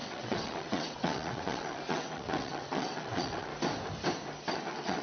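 Marching-band bass and snare drums beating a steady march rhythm, about two and a half strokes a second.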